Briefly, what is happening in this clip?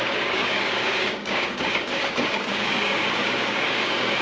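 An old food processor's motor running steadily under load as it purées a thick avocado-and-cream sauce.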